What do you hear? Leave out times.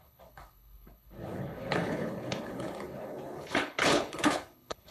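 Skateboard wheels rolling on rough concrete, broken by the clack of the board's tail popping and the wheels landing, over and over.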